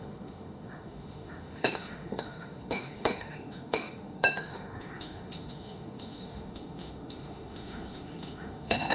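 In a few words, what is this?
spoon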